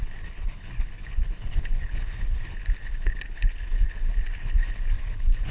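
Rolling and wind noise from a Scott Scale hardtail mountain bike ridden over a dirt pump track: an uneven low rumble of air and tyres on the chest-mounted action camera's microphone, with a few sharp clicks and rattles from the bike.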